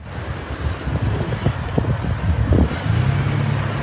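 Motor vehicle engine noise: an uneven low rumble that settles into a steady low hum about three seconds in.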